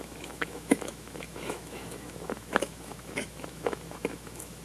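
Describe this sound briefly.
Biting and chewing of a sugar-dusted doughnut filled with cream and red bean paste, picked up by a microphone close to the mouth: soft chewing with many small, sharp mouth clicks and smacks throughout.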